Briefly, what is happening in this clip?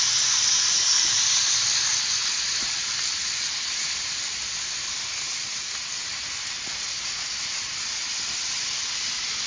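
N-scale model trains running on the layout's track.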